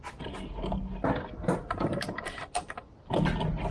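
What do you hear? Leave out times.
Shotgun shells and gun metal being handled: irregular small clicks and rattles.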